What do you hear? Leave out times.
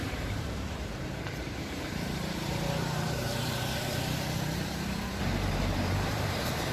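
Street traffic: vehicles driving past on a city road.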